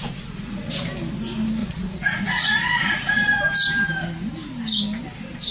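A rooster crowing once, a single long call of about two seconds beginning a little over one and a half seconds in, followed by a few short, high chirps.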